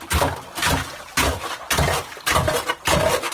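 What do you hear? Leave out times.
Metal hoe chopping into wet gravel and muddy water: a run of sharp strikes with splashing and stones scraping and clinking.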